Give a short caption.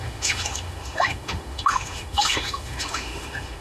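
Light clinks and taps of a spoon against the pot.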